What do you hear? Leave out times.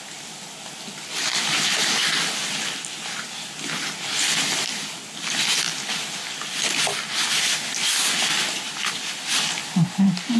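Rustling and scraping of a backpack's nylon hip belt and straps, in irregular bursts, as hands fit zip ties to repair the torn belt.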